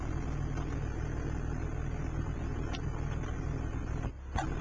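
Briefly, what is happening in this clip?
Acoustic Elegance AV12.1 12-inch subwoofer playing a loud, steady low bass tone at high cone excursion, a deep drone with buzzy overtones.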